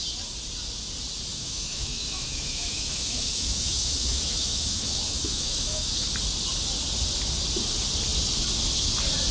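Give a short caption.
Steady, high-pitched chorus of summer insects, with a low rumble underneath.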